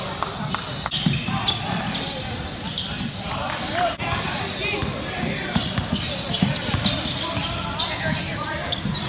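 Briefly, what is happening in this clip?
Basketball game sounds in a large gym: the ball bouncing on the hardwood court, repeatedly throughout, under a steady mix of voices from players and spectators.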